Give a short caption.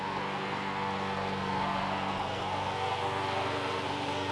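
Toro Super Recycler's Briggs & Stratton walk-behind mower engine running steadily with its blade spinning, driving itself along pavement without cutting grass.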